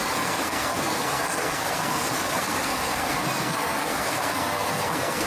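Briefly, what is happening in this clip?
Shallow rocky stream: water flowing steadily over and between stones, with a constant rushing sound.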